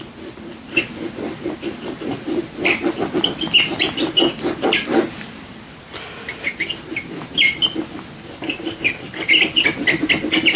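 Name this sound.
oil pastel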